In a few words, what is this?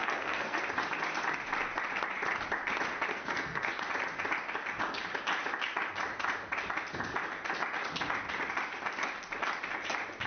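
audience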